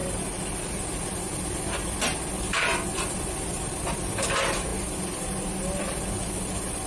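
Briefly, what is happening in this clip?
Commercial kitchen ambience.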